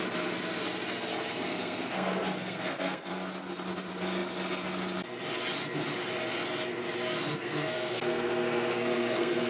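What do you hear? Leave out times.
Roughing gouge cutting a spinning maple blank on a wood lathe: a steady rough scraping of the tool peeling off shavings over the hum of the lathe.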